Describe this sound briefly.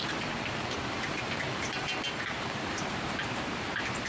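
Steady rain falling, with scattered sharp taps and a few brief high chirping sounds.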